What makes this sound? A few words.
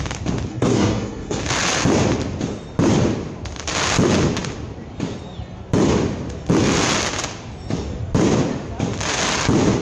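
fireworks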